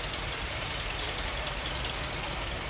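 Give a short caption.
Tractor engines idling in a steady, unbroken rumble, with a faint high steady tone over it for the first two-thirds.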